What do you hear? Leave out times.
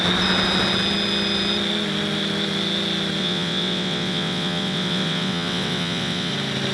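A small FPV quadcopter's electric motors and propellers whine, heard from on board.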